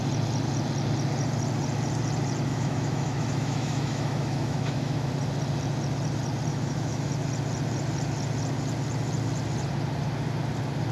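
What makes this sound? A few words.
diesel engine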